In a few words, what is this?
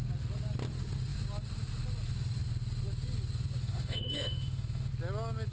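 motorcycle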